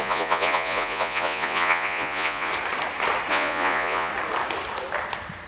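Audience applauding, with scattered voices among the crowd; the clapping dies away near the end.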